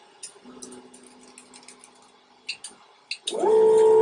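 Sovol SV01 Pro 3D printer's stepper motors auto-homing. A faint steady whine lasts about two seconds, then come a few light clicks. From about three and a half seconds a loud whine rises in pitch, holds, and falls away as the print bed is driven along its axis.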